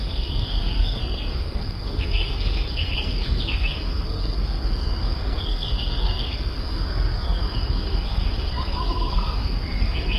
水上巷, 桃米里 Puli Township - In the morning
In the morning, Chicken sounds, Bird sounds
21 April 2016